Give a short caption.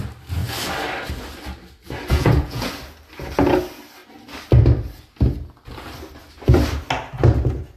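Irregular knocks, thuds and clatter from working on a particleboard bathroom vanity cabinet, its doors and fittings.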